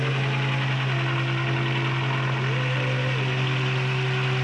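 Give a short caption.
Rear-wheel-drive Mitsubishi Galant's naturally aspirated engine held at steady high revs while the rear tyres spin in a burnout, with a dense hiss of tyre noise over it.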